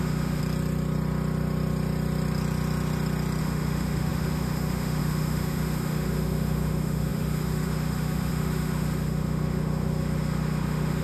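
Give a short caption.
Pressure washer running steadily, driving a JANZ 20-inch surface cleaner whose spinning spray bar blasts water onto concrete: an unbroken motor hum under the hiss of the spray.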